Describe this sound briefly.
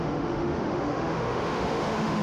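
Several racing go-karts' engines running at high revs as the pack laps a dirt oval, loud throughout.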